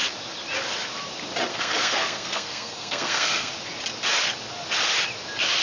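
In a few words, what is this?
rustling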